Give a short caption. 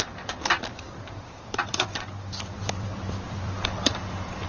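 A series of irregular light clicks and clinks.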